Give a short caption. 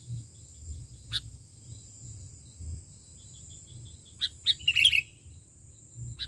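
Sooty-headed bulbuls calling: sharp single chirps at irregular intervals.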